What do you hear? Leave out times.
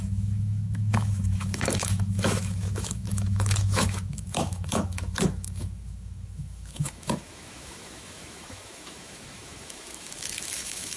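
Thick white slime being pressed and folded by hand, giving a fast, irregular series of sharp pops and clicks as trapped air pockets burst.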